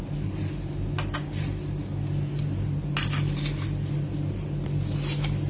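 Hands kneading semolina dough in a stainless steel plate: short scrapes and light clinks as fingers, rings and dough rub and press against the metal, louder about halfway through and again near the end, over a steady low hum.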